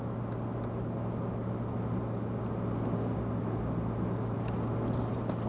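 Steady low hum of a car driving: engine drone with road noise, even and unchanging.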